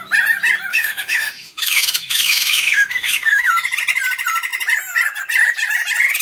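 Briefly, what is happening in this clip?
A pair of white-crested laughingthrushes, male and female, calling together in bouts of rapid, jumbled squawking notes, broken by several short pauses.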